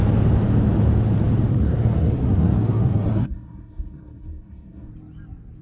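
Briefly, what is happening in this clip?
Bass boat's outboard motor running at speed, with wind and water rushing past.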